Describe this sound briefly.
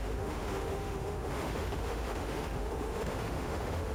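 81-71 metro car running and picking up speed: a whine rising slowly in pitch over a deep rumble, with wheel and rail noise growing louder.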